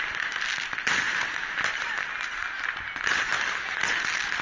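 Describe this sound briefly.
Fireworks and firecrackers going off across a city.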